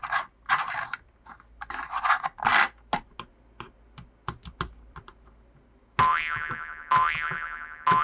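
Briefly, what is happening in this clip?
Packaging being handled and unwrapped, giving short irregular crinkling and rustling bursts.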